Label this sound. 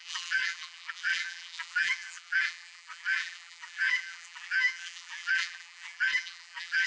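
guineafowl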